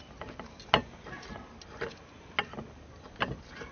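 Hands working a ball of dough in a glass mixing bowl: a few sharp taps and clicks against the glass, the loudest about a second in.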